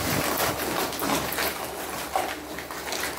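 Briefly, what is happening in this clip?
A group of guinea pigs munching kohlrabi leaves and peel: a dense, irregular patter of small crunching and nibbling clicks.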